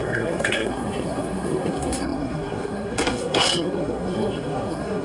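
Water poured from a stainless steel kettle into a stainless steel sink drain. About two and a half seconds in come two sharp metallic clanks half a second apart as the kettle is set down in the steel sink basin. A steady background hum runs underneath.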